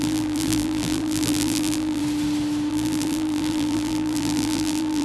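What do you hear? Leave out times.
A steady, unchanging single-pitch hum runs throughout. Over it, a small paint roller crackles and swishes back and forth as it lays wet grey primer onto a boat's cabin roof.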